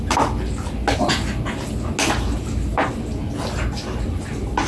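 A hand mixing mayonnaise-dressed macaroni salad in a stainless steel pot: a handful of short, faint wet squelches and clicks, roughly one a second.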